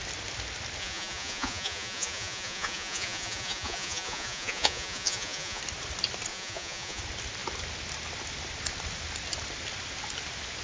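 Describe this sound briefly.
Steady outdoor hiss with many scattered, irregular sharp ticks and taps, over a low rumble that swells and fades.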